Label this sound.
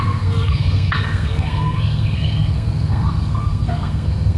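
wild turkey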